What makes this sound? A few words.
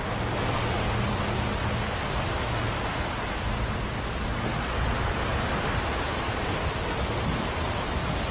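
wind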